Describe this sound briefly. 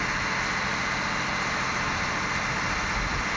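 Fire engine's engine running steadily under a constant hiss.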